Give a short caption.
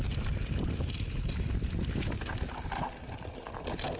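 Heavy wind buffeting the microphone, a steady low rumble with scattered clicks and rattles through it.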